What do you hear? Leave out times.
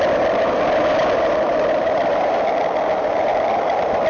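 Skateboard wheels rolling over street asphalt, a loud steady rolling rumble with no breaks.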